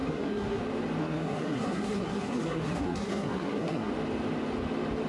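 Steady hum of a small motor running at a constant pitch, with a few faint soft rustles near the middle.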